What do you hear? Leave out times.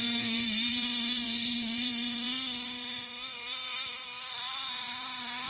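HPI Baja 5b 1/5-scale RC buggy's small two-stroke petrol engine revving up and down over and over as it drives.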